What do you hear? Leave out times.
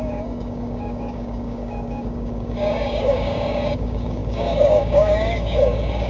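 Semi-truck cab at highway speed: the diesel engine drones steadily under road noise, its pitch shifting slightly.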